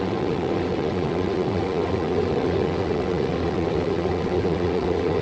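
Airliner cabin noise during the climb-out after takeoff: a steady drone of engines and rushing air, with a low hum underneath.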